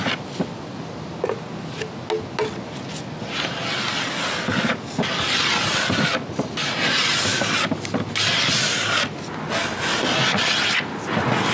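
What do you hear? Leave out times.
A scraper pushed in repeated strokes across a teak veneer tabletop, lifting off softened old finish and paint stripper.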